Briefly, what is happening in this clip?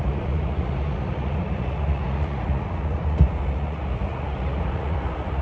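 Steady rumble of jet airliner engines at taxi power.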